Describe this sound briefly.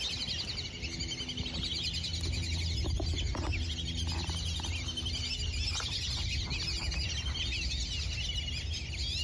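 Dense, continuous high-pitched bird chirping and twittering, with a low steady rumble underneath.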